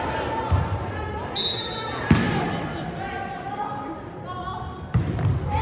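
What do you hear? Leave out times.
Volleyball rally in a gym hall: players calling and shouting, with sharp smacks of the ball being struck and hitting the floor, echoing.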